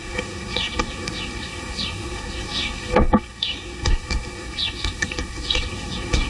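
Laptop keys clicking under typing, with small birds chirping over and over in the background. Two louder sharp knocks in quick succession about three seconds in.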